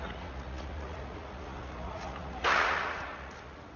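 A low steady hum, with a sudden loud whoosh about two and a half seconds in that fades away over about a second.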